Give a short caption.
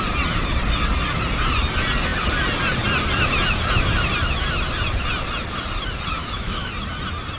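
Football stadium crowd noise from the match broadcast.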